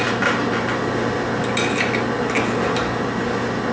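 Light clicks and taps of tile calendar blocks being lifted out of their stand and set back in, coming in a few small clusters.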